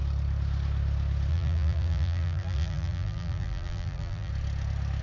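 Reims Cessna F172M Skyhawk's four-cylinder Lycoming O-320 engine and propeller running at low taxi power, a steady low drone as the plane taxis by.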